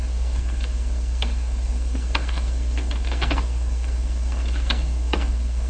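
Computer keyboard keys being typed: scattered, irregular keystrokes entering a short command, over a steady low hum.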